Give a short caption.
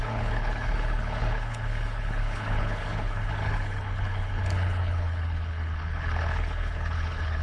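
A racing go-kart's engine running hard on track, heard close up from on board the kart. The engine note holds fairly steady.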